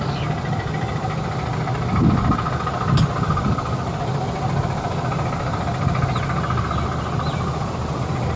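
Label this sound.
diesel locomotive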